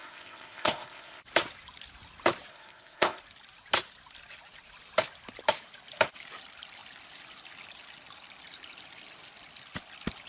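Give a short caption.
Large knife chopping into a young mesquite branch resting on a wooden log.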